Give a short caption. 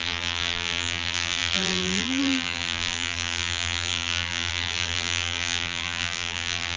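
A large flock of birds calling all at once from the trees, a dense, steady chatter with no pauses.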